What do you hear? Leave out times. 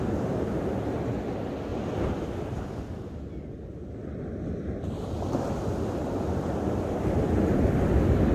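Atlantic surf breaking on a sandy beach. Two waves in turn build, crash and wash up the shore.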